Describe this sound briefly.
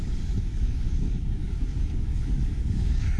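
Wind buffeting the camera microphone in a heavy low rumble, over the rushing hiss of water along the hull of a sailing yacht under way; the hiss swells briefly a few times.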